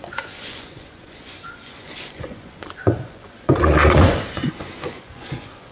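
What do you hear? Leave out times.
Scattered knocks and clunks of things being handled and moved about. Two louder thuds stand out.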